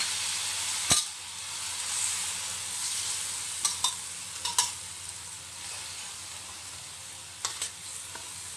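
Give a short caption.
Lotus root slices, carrots and pork sizzling in a little broth in a stainless steel wok, the sizzle slowly dying down. A metal spatula stirs and scrapes through them, with a few sharp clicks of the spatula against the wok.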